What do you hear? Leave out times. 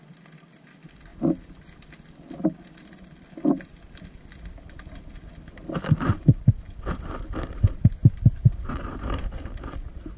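Underwater sound through a camera housing on a speargun.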